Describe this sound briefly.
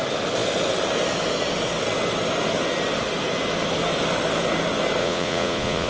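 Helicopter's turbine engine running steadily on the ground before takeoff, its rotor turning: an even rushing noise with a thin steady whine, unchanging throughout.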